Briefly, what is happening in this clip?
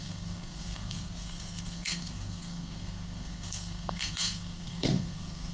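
Sharp plastic clicks of a highlighter cap being pulled off and snapped back on.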